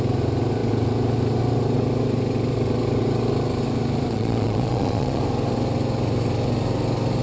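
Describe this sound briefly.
Honda Rancher 420 ATV's single-cylinder engine running steadily while the quad rides along a dirt trail, with no revving or change in pace.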